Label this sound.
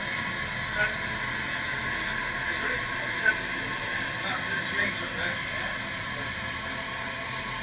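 air hiss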